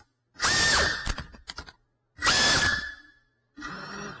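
Cinewhoop drone's brushless motors and ducted propellers whining in three short throttle bursts, each a high whine that drops in pitch as the throttle is let off; the last burst is weaker.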